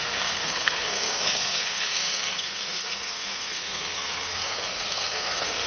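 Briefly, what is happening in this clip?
A 009-scale narrow-gauge model train, a Mountaineer locomotive hauling a short train of coaches and vans, running around the layout's track: a steady hissing run noise from its small motor and wheels on the rails.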